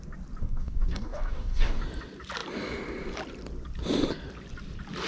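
Water sloshing and splashing in irregular swells, with small knocks and dripping, as a cast net is handled by someone wading in the water.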